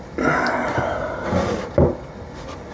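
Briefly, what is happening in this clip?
Soft rubbing and rustling.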